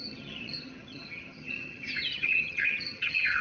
Ayn Hamran, Dhofar, Oman - birds at sunrise
small part of the dawn chorus in Ayn Hamran.
عمان, 14 January 2014